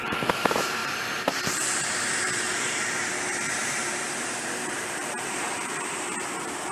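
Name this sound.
fan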